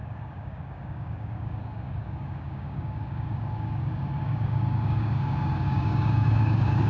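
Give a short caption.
Diesel freight locomotives in a multi-unit lash-up, engines working hard and growing steadily louder as the train approaches.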